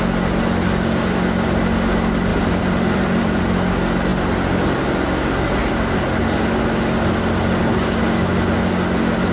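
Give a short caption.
Steady, loud hum of factory machinery.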